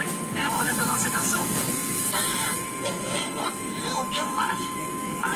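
Automatic car wash running: a steady wash of water spray and machinery noise as cloth curtains sweep over a car, with a higher hiss of spray for about two seconds near the start. Voices talk over it throughout.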